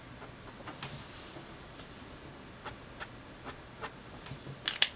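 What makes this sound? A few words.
marker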